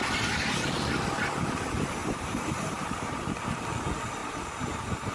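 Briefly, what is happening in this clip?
Wind buffeting the microphone as a bicycle rides along a road.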